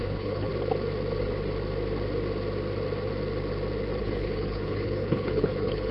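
Steady low hum of an aquarium filter pump running, heard underwater through a waterproof camera housing, with a few faint ticks about a second in and again near the end.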